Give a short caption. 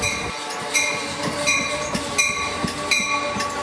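Shore Line East push-pull diesel passenger train arriving at a station, cab car first.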